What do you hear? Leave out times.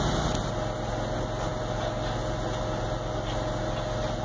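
Stick (arc) welding on steel: the arc crackling and hissing steadily as reinforcing beads are run on a log splitter blade, over a steady low engine hum. The sound changes abruptly a few times.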